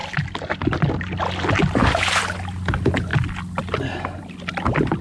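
Irregular knocks, clicks and rustling as a small shark is handled and unhooked on a jet ski, with a louder rush about one and a half seconds in. A steady low hum runs underneath.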